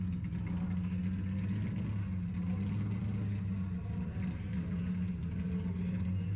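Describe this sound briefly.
Ford Coyote 5.0 V8 of a Fox Body Mustang Coyote Stock drag car idling steadily, with a loud, even engine note.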